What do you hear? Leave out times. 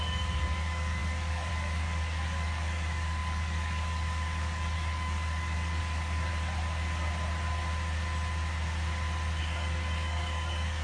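Fire engine's engine running steadily: a constant low drone with a faint steady whine above it.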